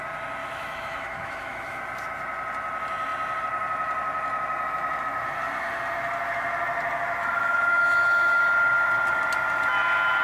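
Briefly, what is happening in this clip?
A model SD80MAC diesel locomotive running along the layout track, a steady droning engine sound that grows louder as the train approaches.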